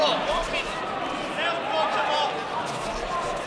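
Voices calling out from around the mat in a reverberant sports hall, with short squeaks of fighters' shoes on the mat during a kickboxing bout.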